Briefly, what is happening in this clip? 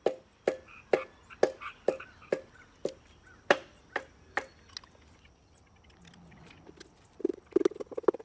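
Hammer handle tapping a piston down through a ring compressor into the engine block's cylinder bore.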